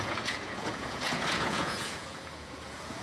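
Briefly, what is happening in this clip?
Natural-gas Peterbilt garbage truck with an Amrep automated side-loader arm emptying a trash cart: the engine and hydraulics run while sharp bangs and knocks come from the cart and arm as the cart is dumped and set back down, several more knocks following as the truck moves off.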